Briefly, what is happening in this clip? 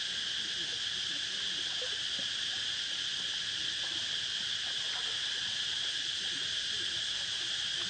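Steady, high-pitched insect chorus droning without a break.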